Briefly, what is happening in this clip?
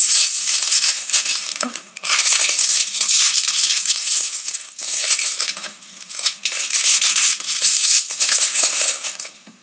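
Foil wrappers of Bowman Draft baseball card packs crinkling and being torn open, in several spells of sharp crackling broken by short pauses.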